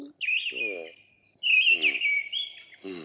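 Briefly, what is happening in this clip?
Small songbirds chirping in short, repeated phrases of high calls that dip in pitch, with brief pauses between phrases.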